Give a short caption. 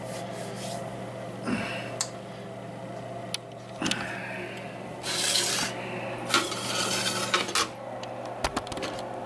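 Presto Pizzazz rotating pizza oven running.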